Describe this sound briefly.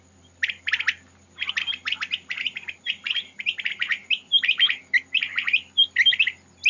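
Many caged quails calling together: dense, overlapping chirps and twitters coming in quick clusters, with a couple of short pauses.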